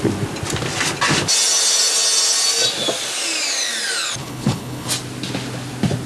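Wooden boards and OSB panels being handled, with repeated knocks and bumps. In the middle, a high mechanical whine runs for about a second and a half, then falls in pitch as it winds down, like a power saw blade spinning down.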